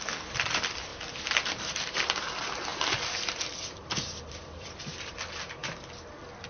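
Baking paper crinkling and rustling as hands fold and press it around a puff-pastry roll on a wooden board, with a few light knocks.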